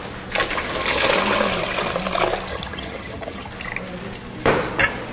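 Metal spoon scooping wet taro balls out of a ceramic bowl into plastic cups: a couple of seconds of wet sloshing, then two sharp clinks close together near the end as the spoon strikes the bowl or a cup.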